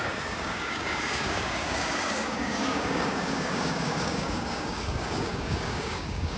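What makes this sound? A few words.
jet airliner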